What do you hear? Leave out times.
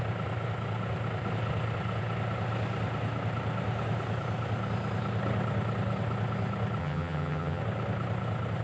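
Isuzu Deca dump truck's diesel engine idling steadily.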